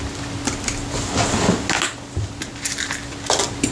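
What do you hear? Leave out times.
Small metal camera parts, the back catch and its release cover, clicking as they are set down on a plastic cutting board, and a small plastic dish tapping down beside them.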